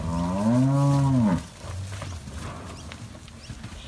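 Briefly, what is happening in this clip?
Cattle mooing.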